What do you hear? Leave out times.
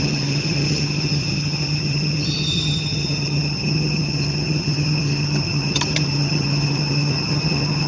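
Insects chirring in one steady, unbroken high tone, over a low background rumble.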